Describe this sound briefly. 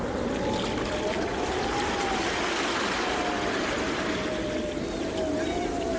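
Sea surf.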